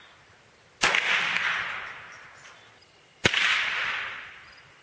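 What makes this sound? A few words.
rifle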